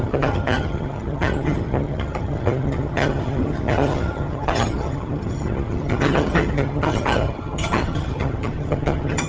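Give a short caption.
Diesel train moving slowly out of a station.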